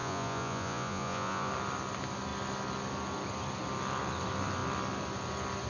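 Steady outdoor background drone: a high hum that swells and fades every couple of seconds over a low steady hum, with one small click just after the start.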